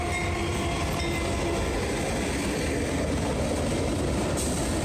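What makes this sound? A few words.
freight train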